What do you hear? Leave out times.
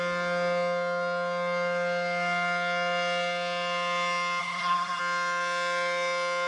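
ACA P-10 rotating electromechanical siren sounding its steady alert signal for an annual test: a continuous loud wail held on one pitch.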